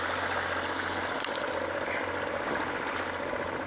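A boat's motor running steadily as the boat moves along, with a single sharp click about one and a half seconds in.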